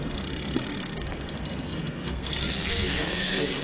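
Spinning reel whirring as it is cranked, in two runs, the second louder about three seconds in.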